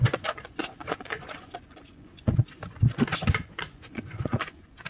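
Plastic housing of a 56V lithium-ion battery pack being pried apart and lifted off by hand: irregular clicks, light knocks and scrapes of hard plastic, with one sharper knock about three seconds in.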